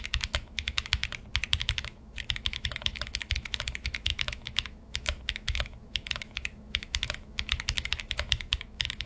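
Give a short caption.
Mechanical keyboard sound test: a 75% custom mechanical keyboard typed on steadily, a fast, continuous run of key clacks.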